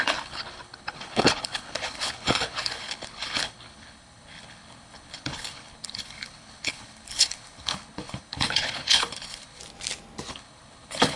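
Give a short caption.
Unboxing handling noise: a cardboard box being opened and tissue paper crinkling and rustling around the speaker as it is lifted out, with paper cards shuffled. Irregular rustles and a few sharper knocks.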